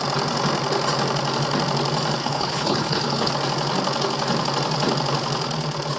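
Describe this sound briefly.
A black Gulzar domestic sewing machine running steadily, needle stitching rapidly as a binding strip is sewn down onto fabric.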